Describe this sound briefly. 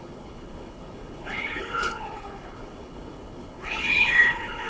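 Black-and-white cat meowing repeatedly.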